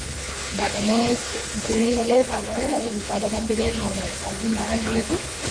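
Diced potatoes, tomato and green chillies sizzling in oil in a nonstick frying pan, stirred with a wooden spatula. A voice talks over the frying through most of it.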